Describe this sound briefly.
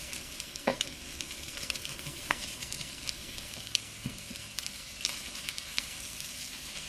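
Salmon and egg omelette sizzling gently in a nonstick frying pan, with a scattering of light clicks and scrapes as a plastic spatula and fork work the egg.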